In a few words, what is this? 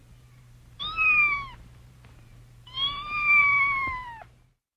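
cat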